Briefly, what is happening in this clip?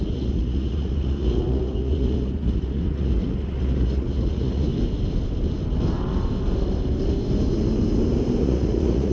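Car driven at speed on a race track: a steady, loud rush of wind and road noise with a low rumble and the engine running underneath.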